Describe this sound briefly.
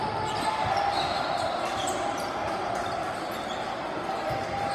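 Basketball bouncing on a hardwood gym floor during play, mixed with players' and spectators' voices calling out across the gym.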